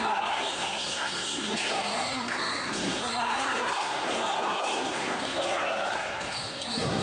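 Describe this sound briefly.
Basketball being dribbled on a hardwood gym floor during play, under indistinct shouts from players and spectators, all echoing in a large gymnasium.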